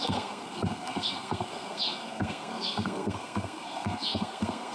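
Computer keyboard keys clicking as a phone number is typed digit by digit: about a dozen sharp taps at an uneven pace.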